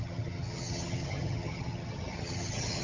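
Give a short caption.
Diesel engines of Class 43 HST power cars running with a steady low drone as the train departs.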